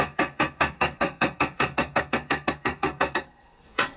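Ball-peen hammer tapping a thin steel strip held against a bench vise jaw: a steady run of quick, light metal strikes, about five a second, stopping about three and a half seconds in. The strip is being bent to form the folded edge of a sewing-machine hemmer.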